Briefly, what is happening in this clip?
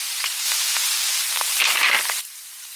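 Hand work in earth and wood.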